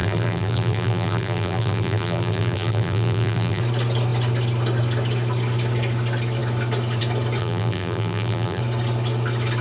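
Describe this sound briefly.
Homemade canister filter running: water from its return hose splashes and trickles into the terrarium pool over the steady low hum of the filter pump.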